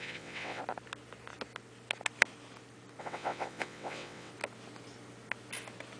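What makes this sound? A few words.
camera handling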